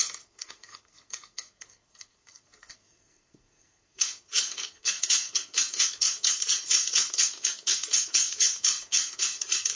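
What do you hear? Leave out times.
Steel nuts being spun off the threaded rods of a bottle-jack press's top plate by hand.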